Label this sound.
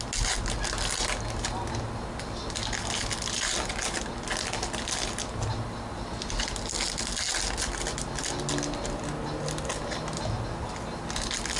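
card pack wrapper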